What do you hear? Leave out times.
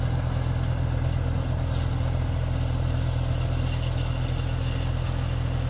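Solis 50 4x4 tractor's diesel engine running steadily as it pulls a Messis UM-180 rotary tiller through the soil. The sound grows slightly quieter as the tractor moves away.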